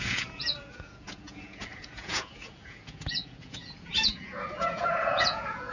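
Chickens calling: short high chirps every second or two, and a longer drawn-out call from about four and a half seconds in. A few light clicks sound among them.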